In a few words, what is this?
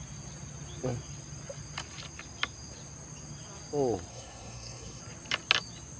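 insects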